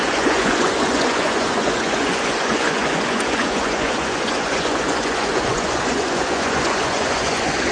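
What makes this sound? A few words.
river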